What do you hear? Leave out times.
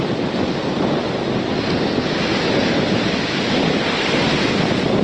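Sea surf breaking and washing up a sandy beach, with wind buffeting the microphone.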